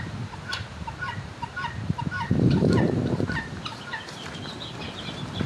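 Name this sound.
poultry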